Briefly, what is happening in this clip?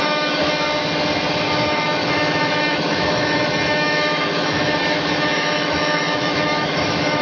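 OMNI 1325 CNC router spindle running steadily with a whine while its bit carves a 3D relief into wood, the hiss of the cut mixed in.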